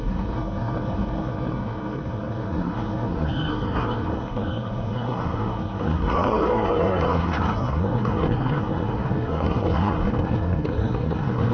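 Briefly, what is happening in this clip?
Road traffic heard from a moving vehicle: a steady rumble of engine and tyre noise.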